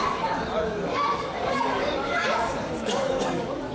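Several voices talking and calling at once, indistinct chatter with no clear words.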